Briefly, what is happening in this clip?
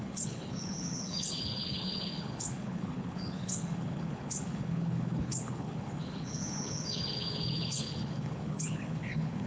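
Looped birdsong.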